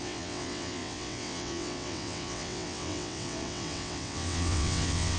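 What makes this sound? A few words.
truck engine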